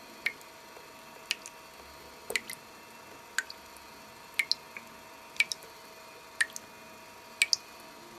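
Water dripping slowly, one clear plink about every second, now and then two drops in quick succession, over a faint steady hum.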